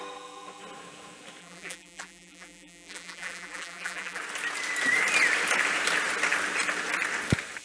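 Audience applauding in a hall, swelling from about three seconds in and holding until just before the end, over a faint steady electrical hum.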